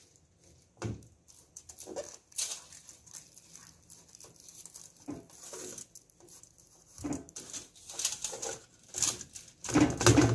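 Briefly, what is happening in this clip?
Hands patting and rubbing dry rub into raw lamb chops on aluminium foil: the foil crinkles and rustles in irregular bursts, with soft handling of the meat.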